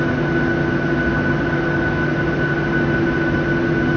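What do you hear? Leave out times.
Jet airliner's turbofan engines running steadily at taxi power, heard inside the cabin as a constant hum with a high whine and a lower drone over it.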